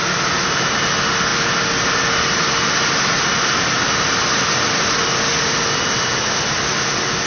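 Steady hiss and hum of copper tube production-line machinery, an even noise with a faint steady tone in it, cutting off suddenly at the end.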